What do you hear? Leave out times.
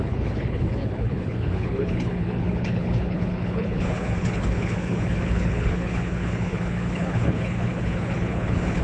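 Bus engine and road noise heard from inside the passenger cabin while driving: a steady low hum whose pitch shifts a little a few times, with passengers talking over it.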